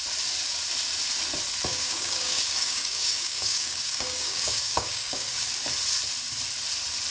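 Onion, carrot and rice with tomato sauce frying in a non-stick wok, sizzling steadily, while a wooden spoon stirs and scrapes through them, knocking against the pan several times.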